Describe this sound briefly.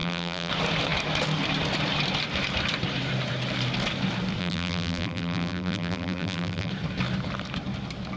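Miniature railway train running along its narrow-gauge track: a steady low hum from its drive with a continuous rattle of wheels on rails.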